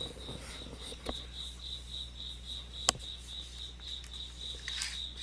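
Insect chirping: a steady high-pitched pulse repeating about five times a second. A single sharp click a little past two and a half seconds in.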